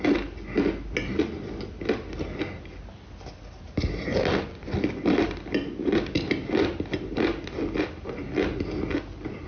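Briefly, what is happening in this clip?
Close-up chewing and biting of dry white chalky clay chunks: irregular sharp crunches and clicks as pieces are bitten and ground between the teeth, with crumbly rustling of lumps being broken off by hand.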